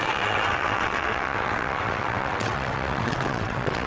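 Inline skate wheels rolling on smooth concrete, a steady hiss, with a few light clicks in the second half.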